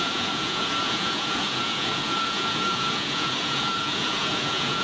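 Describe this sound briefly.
Touchless car wash gantry running over a car: a steady, loud rushing hiss of its jets with a steady high-pitched motor whine.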